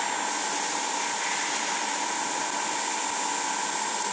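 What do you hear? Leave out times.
Automatic CNC key-cutting machine running: the milling cutters whine steadily at a high pitch over a loud machining noise, with a few sharp clicks from the mechanism.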